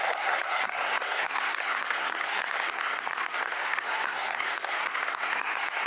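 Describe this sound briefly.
Audience applauding steadily, with a few scattered cheers.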